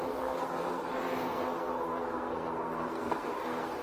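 RadMini electric fat-tyre bike riding on pavement: its rear hub motor runs with a steady whine, over the hum of the tyres and wind noise.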